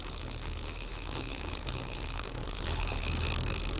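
Boat engine running steadily under wind and water noise, while a fishing reel is wound in against a hooked fish.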